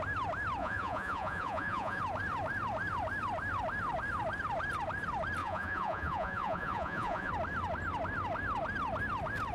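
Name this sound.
police siren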